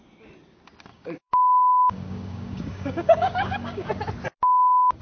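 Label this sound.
censor bleep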